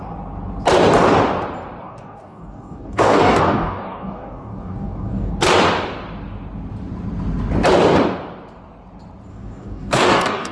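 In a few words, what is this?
rifle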